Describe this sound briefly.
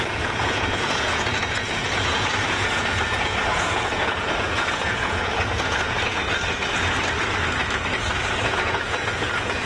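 Double-stack intermodal well cars of a freight train rolling past: a steady, loud rumble and rattle of steel wheels on rail, with a fast, constant clicking.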